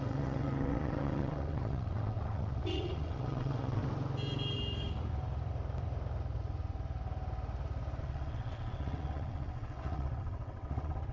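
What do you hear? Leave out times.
Motorcycle engine running under way.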